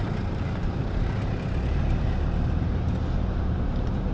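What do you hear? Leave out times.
Car engine idling, heard from inside the cabin, as a steady low hum.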